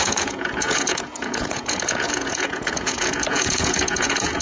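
Longarm quilting machine stitching, a dense run of fast needle clicks, with one sharper click a little under two seconds in.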